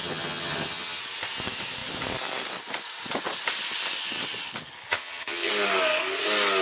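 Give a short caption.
Electric angle grinder with an abrasive disc grinding a steel machete blade cut from a plough disc: a steady motor whine under a loud grinding rasp that swells and eases as the disc is pressed.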